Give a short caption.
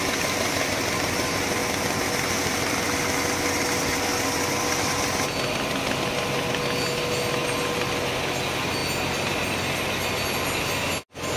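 Welding-electrode production machinery running: a steady mechanical drone and hiss with a faint steady whine.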